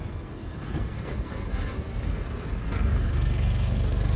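Road traffic with a bus engine running close by. The low engine rumble grows louder about three seconds in.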